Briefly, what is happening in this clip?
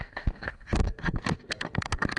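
Handling noise right at a small action camera's microphone.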